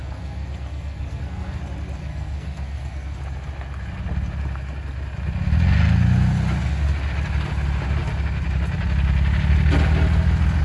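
Jeep Wrangler engine running at low crawling revs as the Jeep works through a deep rut on a dirt off-road track, with a surge of throttle about five and a half seconds in and more throttle again near the end.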